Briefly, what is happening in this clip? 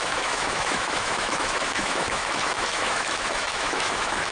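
Steady rain falling on a roof: a constant hiss with scattered, sharper hits of single drops.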